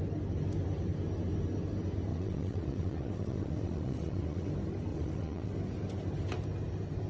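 Steady low mechanical hum and rumble of shop refrigeration and ventilation: drink-cooler fans and compressors with air conditioning. There are a couple of faint clicks about six to six and a half seconds in.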